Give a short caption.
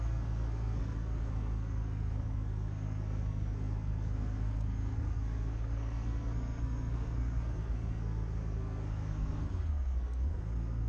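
Kawasaki KLR650 single-cylinder four-stroke engine running at a steady cruise on a gravel road.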